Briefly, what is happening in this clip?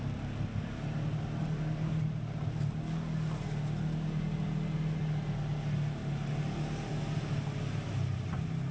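Kawasaki KRX side-by-side's parallel-twin engine running steadily at fairly even revs, with small rises and falls in pitch.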